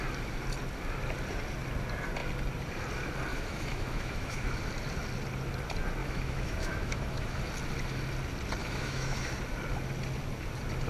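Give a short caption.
Paddle strokes and choppy water sloshing and splashing against a sit-on-top kayak, with scattered small knocks and a low steady hum underneath.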